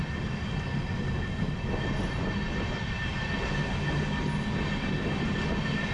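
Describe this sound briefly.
Shaheed Express passenger train running after pulling out of a station, a steady rumble of wheels on the rails with a faint steady whine above it.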